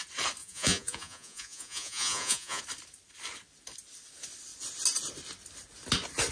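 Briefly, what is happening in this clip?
A knife scraping and crunching through a crisp pan-fried flatbread on a plastic cutting board, in many short, uneven strokes with scattered clicks.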